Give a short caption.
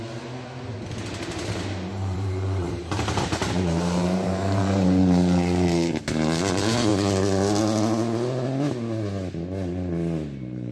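Rally cars passing at speed on a loose dirt stage, engines revving hard, the pitch climbing and dropping again and again through gear changes and lifts.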